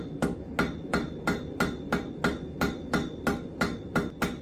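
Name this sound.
hammer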